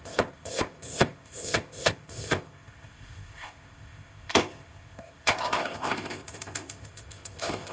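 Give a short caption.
Kitchen knife slicing lotus root on a cutting board: a few separate knocks.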